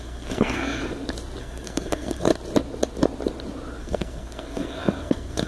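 Clear plastic shrink wrap on a DVD box set crinkling and crackling as fingers pick at it and tear it open: irregular sharp crackles, with a short rustle about half a second in.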